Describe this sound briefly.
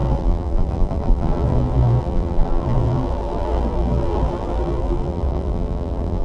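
Linhai Big Horn 400 UTV engine running while the machine is driven, its pitch shifting with the throttle.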